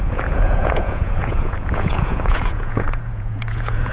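Footsteps on a gravel path, irregular crunching steps, over a low wind rumble on the microphone.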